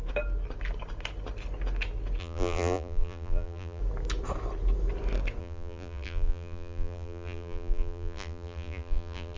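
Close-miked eating sounds: chewing and biting, with many small wet mouth clicks, and a brief slurp of borscht from a wooden spoon about three seconds in.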